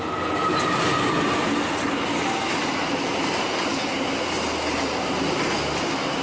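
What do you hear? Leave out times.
Passenger train passing close by, hauled by a CC 201 diesel-electric locomotive.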